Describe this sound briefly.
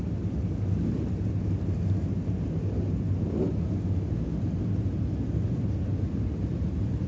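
Sprint car engines on the speedway blending into a steady low rumble, with no single car standing out.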